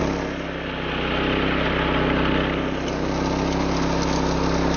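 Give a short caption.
Small engine of a grass-mowing machine running steadily.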